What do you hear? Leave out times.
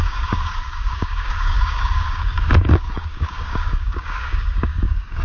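Skis scraping and chattering over crunchy, crusty snow on a downhill run.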